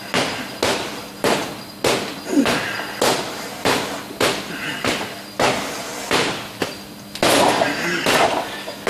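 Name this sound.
punching bag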